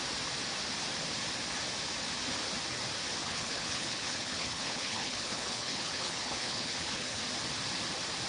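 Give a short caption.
Fountain water jets spraying and splashing down into the pool: a steady, dense hiss of falling water.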